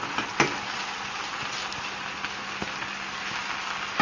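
Oil rice sizzling in its pot on the stove: a steady, even frying hiss, with one light knock about half a second in.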